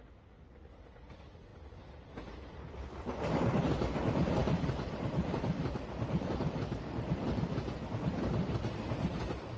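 A JR Shikoku 2700 series diesel limited express train passing close at speed. The engine and wheel noise builds from about one and a half seconds in, stays loud through the middle, and fades away near the end.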